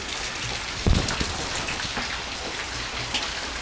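Heavy rain falling steadily, with water running off a roof spout onto the wet street. A single sharp thump about a second in.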